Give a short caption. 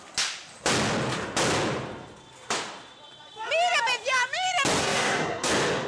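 Police grenades going off in a street during a riot-police charge: a series of loud bangs.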